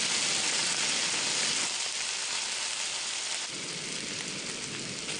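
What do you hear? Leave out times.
Fillet steak sizzling in oil in a frying pan on a gas camping stove.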